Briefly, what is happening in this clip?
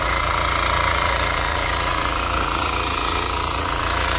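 KisanKraft 350D mini power tiller's engine running steadily under load while its rotary tines churn through soil.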